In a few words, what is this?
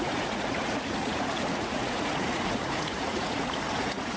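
stream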